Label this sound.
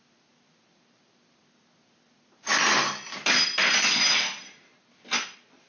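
dishes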